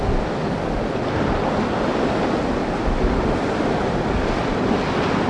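Steady rush of wind and ocean waves at sea, with wind buffeting the microphone.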